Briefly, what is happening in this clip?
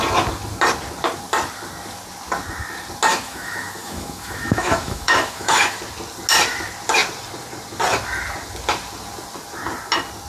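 Cashews frying in ghee in a pan, stirred with a spatula: irregular scrapes and taps of the spatula against the pan over a faint sizzle.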